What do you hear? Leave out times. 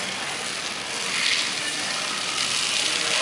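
Water jet from a garden hose spray nozzle hitting the steel lid of an electric car's removed battery pack: a steady spraying hiss that grows louder a few times as the jet moves over the casing.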